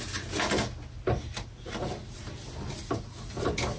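A few faint, scattered knocks and rubbing sounds of objects being handled.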